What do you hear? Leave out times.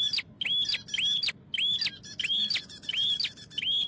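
Prinia (prenjak) lure recording.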